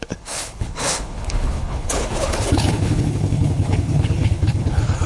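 Harley-Davidson Sportster V-twin being started: a click from the starter about one and a half seconds in, the engine catching almost two and a half seconds in, then running with an even low beat.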